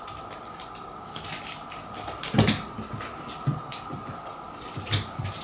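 A cat scuffling with a plush kick toy on a wooden floor: claws clicking and skittering, with soft thumps as it pounces and bats the toy, the loudest thump about two and a half seconds in. A faint steady hum runs underneath.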